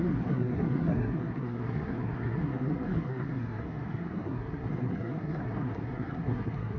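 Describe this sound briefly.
2019 VW Golf R driving at road speed, heard from inside the cabin: a steady engine drone over continuous tyre and road noise.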